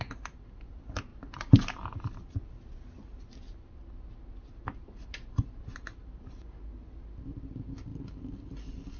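Scattered small clicks and taps of a suction cup and a plastic pry pick being worked against a phone's plastic back cover, with the sharpest knock about one and a half seconds in and a few more clicks around the middle.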